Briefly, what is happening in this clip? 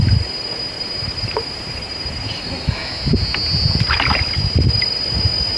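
A few dull knocks against a small boat's hull as rods and line are handled.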